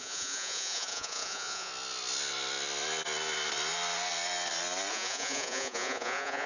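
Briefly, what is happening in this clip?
Dirt bike engine revving hard through deep snow, the pitch rising and falling with the throttle.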